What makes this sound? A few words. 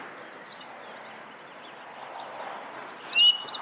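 whistle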